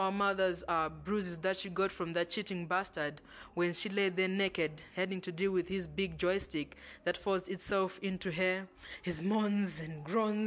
Linda Gabriel, “Sins of our Mothers…”
...for these recordings, we decided to move to the large backyard office at Book Cafe. Evenings performances picked up by then and Isobel's small accountant office a little too rich of ambience ....
some were broadcast in Petronella’s “Soul Tuesday” Joy FM Lusaka on 5 Dec 2012: